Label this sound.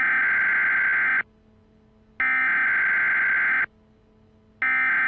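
EAS alert tones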